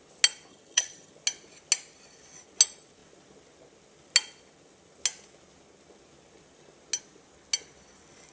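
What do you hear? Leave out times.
Knife blade clicking sharply against a plate while slicing imitation crab sticks into chunks, about ten taps at uneven intervals.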